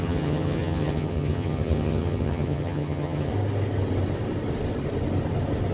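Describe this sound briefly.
Interior running noise of a 2007 NABI 60-BRT articulated natural-gas bus under way: steady engine and road rumble from its Cummins Westport ISL G inline-six.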